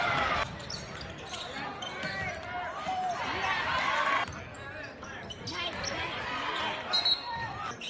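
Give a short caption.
Live basketball game sound heard from the bleachers in a gymnasium: a basketball dribbling on the hardwood amid spectators talking and calling out, echoing in the large hall.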